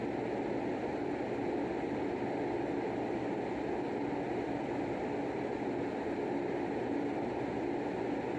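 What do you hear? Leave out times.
Steady rushing drone with a low hum, unchanging throughout; no balls are struck.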